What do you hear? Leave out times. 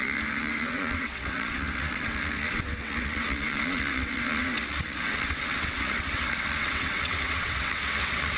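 Dirt bike engine running hard at racing speed.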